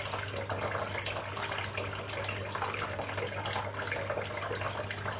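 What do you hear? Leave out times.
Water from a homemade cement tabletop fountain splashing steadily from several spouts into its pebble-lined basin, with a steady low hum underneath.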